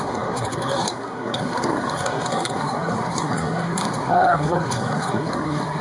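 Hens pecking hard at an ear of corn held in the hand, their beaks striking the cob in short clicks, with a short cluck about four and a half seconds in over a steady background hiss.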